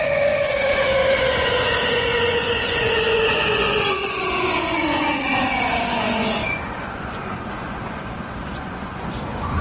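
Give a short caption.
JR West 521-series electric train braking to a stop: the whine of its motors falls steadily in pitch.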